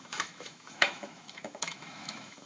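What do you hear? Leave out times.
Plastic parts of a large transforming toy robot figure being pulled and handled, giving scattered light clicks and rattles.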